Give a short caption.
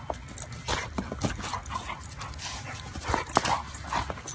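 Two dogs, one a five-month-old puppy, play-fighting: a busy run of quick scuffling clicks and scrapes, with dog noises mixed in.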